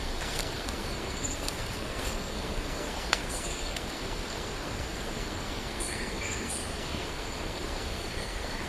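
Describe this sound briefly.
Outdoor natural ambience.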